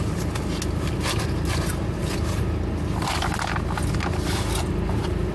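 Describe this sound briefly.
Sandwich packaging crinkling and rustling in irregular bursts as it is handled, over a steady low hum inside a car.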